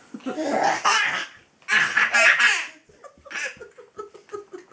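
Toddlers laughing hard: two long bursts of belly laughter, then a run of short, quick giggles near the end.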